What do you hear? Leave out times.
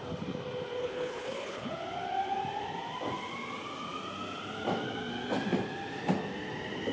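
Enshu Railway electric train pulling out and accelerating: its motor whine climbs steadily in pitch.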